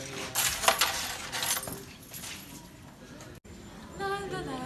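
A backpack is snatched up off a table, with rustling and clinking that are loudest in the first two seconds. After a sudden cut, a woman's voice hums a few wordless notes near the end.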